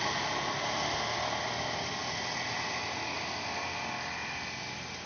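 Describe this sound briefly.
Road traffic noise.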